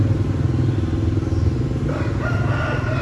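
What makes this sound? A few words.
animal call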